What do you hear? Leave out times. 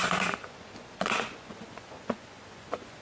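Hands handling modelling clay on a wooden tabletop: faint scattered taps and clicks.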